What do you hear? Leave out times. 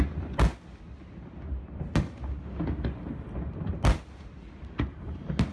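Aerial firework shells bursting: about eight sharp bangs at irregular spacing.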